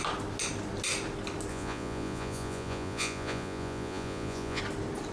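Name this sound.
cutlery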